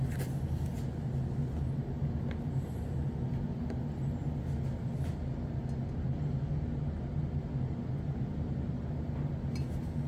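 Steady low machine hum, with a few faint light clicks of plastic coral tongs against a glass beaker as the coral frag is lifted out.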